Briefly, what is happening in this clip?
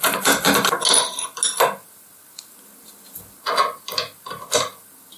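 1959 air compressor pump being handled: soft low knocks as the piston is turned over by hand.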